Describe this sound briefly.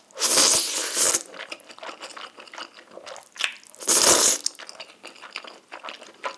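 Close-up eating sounds of a person eating ramen noodles and rice cakes in spicy tteokbokki sauce: six loud slurps of noodles spread through, with wet chewing between them.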